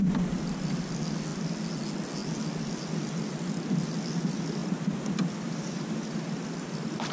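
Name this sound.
trolling motor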